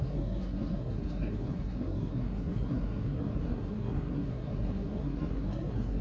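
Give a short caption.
Onboard running noise of a Sydney Trains electric suburban train travelling between stations: a steady rumble of wheels on rail.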